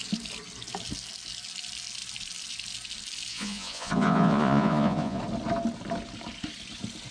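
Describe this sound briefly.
Water from a kitchen tap running into a stainless-steel sink as crabapples are rinsed and stirred by hand, with splashing of water and fruit.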